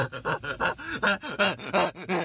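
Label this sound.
laughter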